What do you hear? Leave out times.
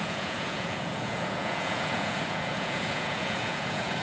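Case IH 8240 combine running while harvesting soybeans: a steady drone of engine and threshing machinery with a thin, high whine, slowly getting louder.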